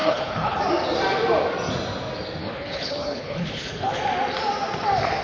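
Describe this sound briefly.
A basketball dribbled and bouncing on a hardwood gym floor during play, with players and the bench calling out, all echoing in a large gym.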